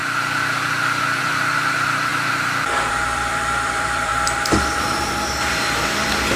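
Diode laser engraver running: a steady hum from its cooling fan and motors, which changes in tone abruptly about halfway through, then carries a thin steady whine and a single click about two-thirds in.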